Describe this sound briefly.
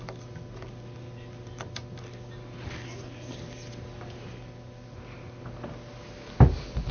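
Wooden hand screw clamp being fitted and tightened on a glued joint.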